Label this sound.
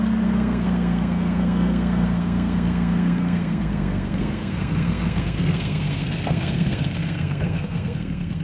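boat motor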